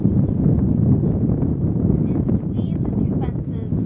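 Steady wind noise buffeting the microphone, with indistinct voices in the background partway through.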